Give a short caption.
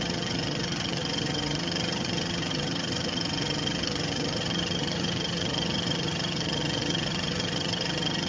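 8mm film projector running: a steady mechanical whir and rattle with a constant hum, unchanging throughout.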